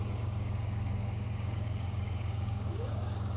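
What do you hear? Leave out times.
BNSF grain train rolling past: steady wheel-on-rail rumble of covered hopper cars under the low, steady drone of a diesel locomotive engine.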